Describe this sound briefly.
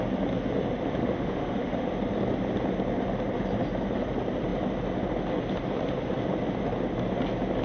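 HO-scale model streetcar running along its track: its small electric motor whirring steadily with a rumble of wheels on rail.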